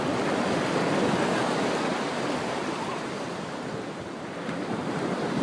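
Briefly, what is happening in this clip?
Surf washing up a sandy beach at the water's edge.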